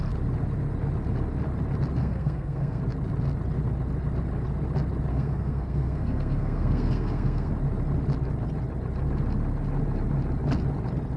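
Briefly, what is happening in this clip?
Single-engine light aircraft's piston engine running on the ground, heard from inside the cockpit.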